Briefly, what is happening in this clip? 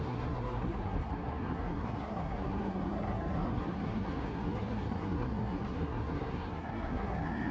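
Racing go-kart heard from onboard at speed.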